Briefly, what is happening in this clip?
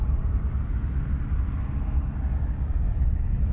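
Light piston-engine airplane running steadily.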